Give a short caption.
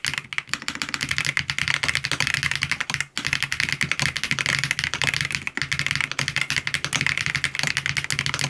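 Fast, continuous typing on a FancyTech Origin 65A custom mechanical keyboard with lubed Geon Black switches, a gasket-mounted POM plate, foam dampening and ABS keycaps.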